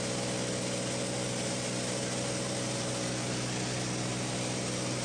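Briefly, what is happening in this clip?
Single-engine propeller plane's engine and propeller running steadily in cruise, heard from inside the cockpit as a constant low-pitched hum.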